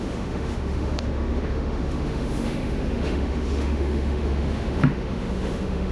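Steady low rumble of a vehicle, with one sharp knock about four and a half seconds in.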